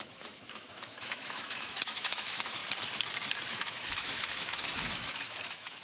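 Ice-level hockey arena sound: a steady wash of background noise with scattered sharp clicks and scrapes of sticks and skates on the ice, and a brief low rumble near the end.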